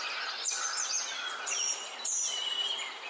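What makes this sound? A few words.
bird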